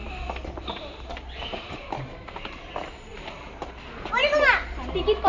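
Background chatter of people's and children's voices, then a child's high-pitched call with quick rises and falls in pitch near the end.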